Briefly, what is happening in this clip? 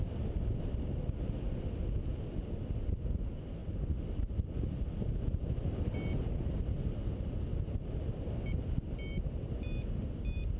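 Steady wind rush over the microphone of a paraglider in flight.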